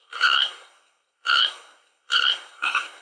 Sound effects > Animals
Small Frog Croaks
One small frog isolated from the bunch. Recorded with a shotgun mic in Ojai, CA, noise reduced with izotope RX.
animal, croak, croaking, field-recording, Frog, frogs, nature, night